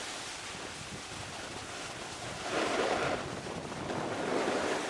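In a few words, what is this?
snow scraping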